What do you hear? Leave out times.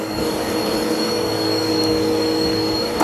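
Bissell CleanView OnePass upright vacuum running on carpet with a steady motor hum and a high whine.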